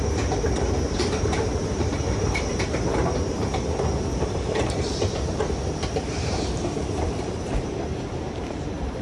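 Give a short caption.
Metro train running in the station: a steady low rumble.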